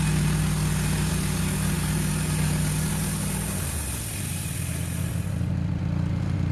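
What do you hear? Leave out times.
Wood-Mizer LT15 portable bandsaw mill sawing a board from an ash log.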